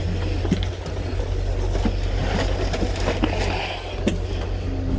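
Steady low rumble of a moving passenger train, heard from inside the coach, with a few sharp clicks and knocks scattered through it.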